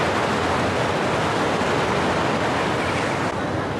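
Fast-flowing canal water rushing through the raised gates of a head regulator, a steady rushing noise that grows a little softer near the end.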